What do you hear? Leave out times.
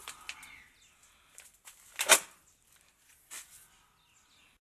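Guava tree leaves and twigs rustling and crackling as a hand pushes into the branches.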